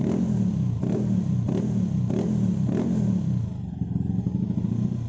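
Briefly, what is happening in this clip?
Honda Beat scooter's single-cylinder engine, built to 125cc spec, revving through a Tsukigi VND aftermarket exhaust.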